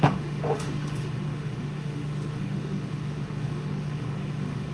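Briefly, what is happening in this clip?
Steady low hum of a quiet kitchen.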